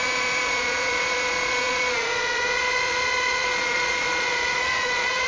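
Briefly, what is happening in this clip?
Multirotor drone's electric motors and propellers running with a steady high whine, heard from the onboard camera.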